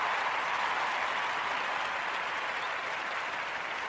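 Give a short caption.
Audience applause.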